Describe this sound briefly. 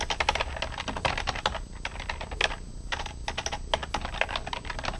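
Computer keyboard keys clicking as a line of code is typed, in quick runs of keystrokes with short pauses between them.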